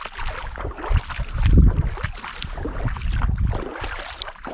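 A person wading through shallow water over a gravel and rock lakebed: irregular sloshing and splashing as the legs push through the water, with wind rumbling on the microphone.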